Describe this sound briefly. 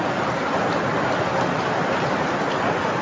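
Heavy rainfall: a dense, steady hiss with scattered individual drop ticks.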